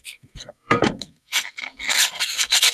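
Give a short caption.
Sheet of 80-grit sandpaper rubbed by hand over an old terracotta plant pot in rapid back-and-forth strokes, in several bouts with short pauses.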